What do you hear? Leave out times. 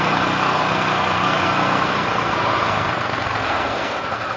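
Generac portable generator's small engine running steadily, its first run in nine years after a carburetor clean-out.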